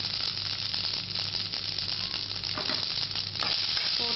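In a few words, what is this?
frying food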